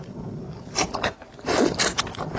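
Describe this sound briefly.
Close-miked eating sounds: chewing and sucking on a piece of red-braised oxtail, with wet lip smacks in short irregular bursts.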